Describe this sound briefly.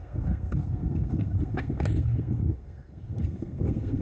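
Outdoor tennis court sounds: scattered sharp knocks of tennis balls off racket strings and the hard court.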